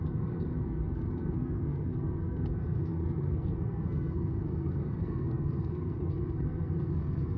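Boeing 737-800 cabin noise while taxiing, heard inside the cabin by the wing: a steady low rumble and hum from the CFM56 engines at taxi power, with a thin steady whine above it.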